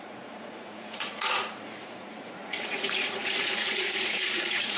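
A single knock, then a kitchen faucet running into the sink as a steady hiss for the last couple of seconds.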